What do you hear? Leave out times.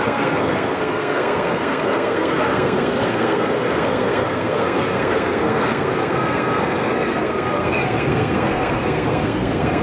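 Jet engines of a Thai Airways Airbus A330-300 climbing out after takeoff: a loud steady rush with whining tones that slowly fall in pitch as the airliner passes and draws away.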